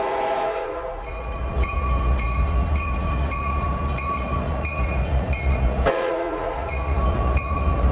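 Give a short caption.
Kansas City Southern diesel locomotive's air horn sounding the grade-crossing signal, long, long, short, long, over the steady rumble of the approaching locomotives' engines.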